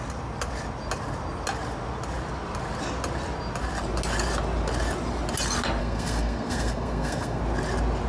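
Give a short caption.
Metal spatulas tapping and scraping on the cold steel plate of an iron-plate rolled ice cream griddle.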